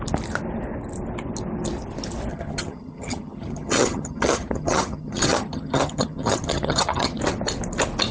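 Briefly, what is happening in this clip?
Close-miked chewing of crispy breaded fried cheese pork cutlet (cheese tonkatsu), the fried crust crunching in irregular runs of sharp crunches between softer chewing.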